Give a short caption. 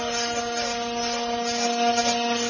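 Stone CNC router spindle running steadily as its tool cuts a groove in granite under a water coolant spray: a steady motor whine with a strong high hiss of cutting and spray.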